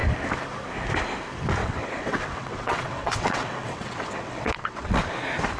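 Footsteps on a dirt and rock trail, irregular steps with light scuffs and crunches, and one sharper snap about four and a half seconds in.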